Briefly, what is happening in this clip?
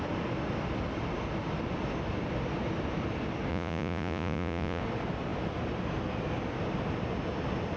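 Boeing 737-800's CFM56-7B jet engines running steadily at low thrust as the airliner taxis past: a loud, even rush with a thin high whine.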